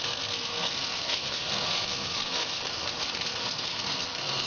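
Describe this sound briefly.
Corn snack extruder running steadily while it pushes out corn curls: a continuous, even machine noise with a strong high hiss and faint steady tones underneath.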